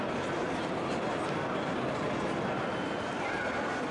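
Steady hubbub of a crowd of people talking at once, with no single voice standing out.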